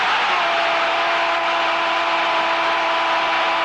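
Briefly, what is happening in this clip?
A football commentator's long, drawn-out goal cry, held on one steady high note in three long stretches with short breaks for breath.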